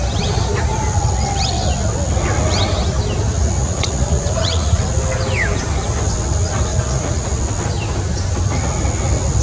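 Outdoor bird chorus: small birds chirping with many quick falling notes, plus a few longer wavering calls lower in pitch. A thin, high, steady insect buzz stops and starts several times, over a constant low rumble of wind.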